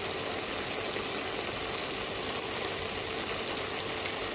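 Chicken livers frying in olive oil in a pan: a steady sizzle, with a faint steady hum underneath.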